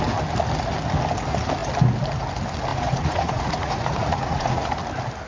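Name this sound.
horse hooves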